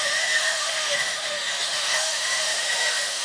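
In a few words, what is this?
angle grinder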